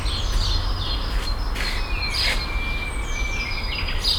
Beermannstr., Alt-Treptow, Berlin - man watering garden, ambience
garden area between Beermanstr. and S-bahn tracks. this area will vanish in a few years because of the planned A100 motorway.
(SD702 DPA4060)
Deutschland, European Union, 12 May 2013